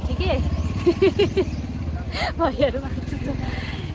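An engine running steadily at idle close by, with a low pulsing rumble that is strongest in the first two seconds. Voices talk over it.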